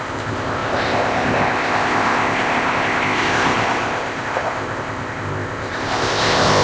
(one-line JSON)
{"title": "Ponso no Tao, Taiwan - Sound of the waves", "date": "2014-10-28 16:09:00", "description": "In the beach, Sound of the waves\nZoom H2n MS +XY", "latitude": "22.05", "longitude": "121.52", "altitude": "9", "timezone": "Asia/Taipei"}